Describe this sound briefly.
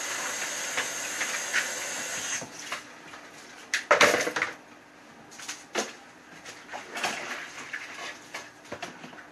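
Washing up.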